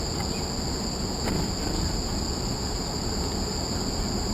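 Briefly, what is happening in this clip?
Steady chorus of singing insects, a continuous shrill drone in two high bands, with a few scattered sharp taps on top.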